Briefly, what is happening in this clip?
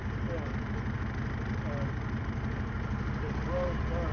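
Open-cockpit biplane's piston engine running at low power while the plane taxis, with wind on the microphone.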